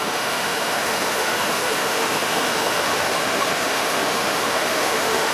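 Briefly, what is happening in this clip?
Kubota DR575 five-row combine harvester cutting and threshing rice, its diesel engine and machinery running as a loud, steady noise.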